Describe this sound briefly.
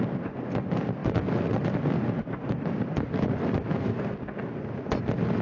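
Large aerial firework shells bursting: a dense, rolling rumble of many overlapping bangs and crackle.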